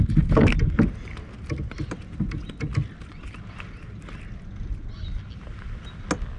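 Knocks and clicks of hands and gear on a plastic fishing kayak, loud and clustered for about the first second, then scattered small taps with one sharp click near the end, over light water and wind noise.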